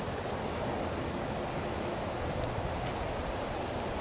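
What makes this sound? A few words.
outdoor ambience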